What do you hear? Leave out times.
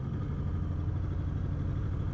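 Boat outboard motor running steadily at low speed, a low pulsing engine hum.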